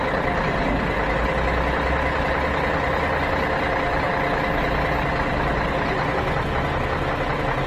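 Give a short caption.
Scania DSC 11.71 11-litre six-cylinder diesel of a 1997 Scania CN113CLL city bus idling, heard from inside the rear of the passenger cabin.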